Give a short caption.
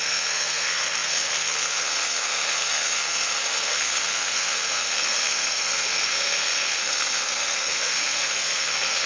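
Corded SDS-plus rotary hammer drilling a long masonry bit down into a block. After a few knocks.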